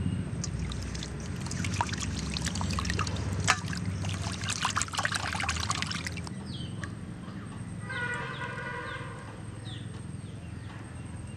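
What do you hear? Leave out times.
Water splashing and trickling in a stainless steel bowl as flour-coated pieces of fish are rinsed by hand.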